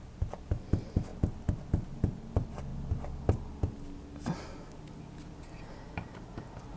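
A glue stick rubbed quickly back and forth over a small piece of paper lying on a book page, giving about four soft knocks a second for nearly four seconds. A brief papery swish follows as the glued piece is lifted.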